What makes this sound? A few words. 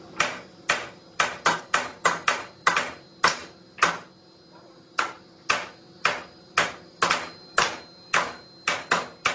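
hammer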